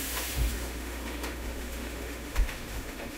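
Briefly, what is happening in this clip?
Kitchen tap running as asparagus is rinsed under it, with a few faint clicks.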